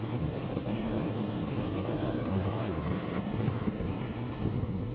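Ocean surf breaking and washing up a beach as a steady rushing wash, with wind buffeting the microphone.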